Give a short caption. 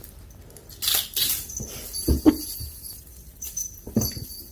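Bengal kittens leaping and landing on a tile floor while they play: irregular soft thumps and paw scuffles. A small collar bell jingles lightly in between.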